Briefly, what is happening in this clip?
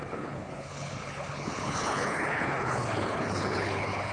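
Farm tractor pulling a grain cart.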